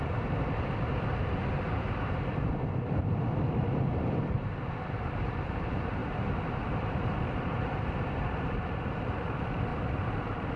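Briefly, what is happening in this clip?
Toyota Mark X 250S cruising on an expressway.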